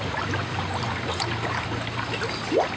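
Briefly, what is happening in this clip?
Air from a converted refrigerator compressor bubbling up through ore slurry in a bucket froth-flotation cell: a dense crackling gurgle of frothing bubbles.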